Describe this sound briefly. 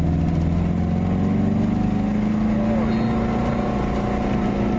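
Car engine running, heard from inside the cabin while driving slowly.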